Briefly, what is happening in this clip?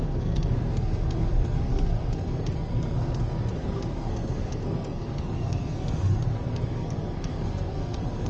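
A vehicle driving on snow-packed road, heard from inside the cabin: a steady low rumble of engine and tyres.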